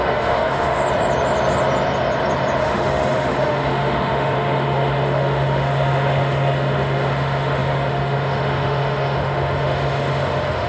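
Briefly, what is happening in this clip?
TasRail TR-class diesel-electric locomotives working hard up a grade, unseen. It is a steady low engine drone that slowly grows louder as the train approaches.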